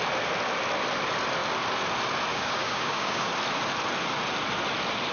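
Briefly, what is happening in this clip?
O-gauge model trains, a Weaver GE U25B diesel pulling coal hoppers, running on three-rail metal track: a steady, even rolling noise of wheels on rails.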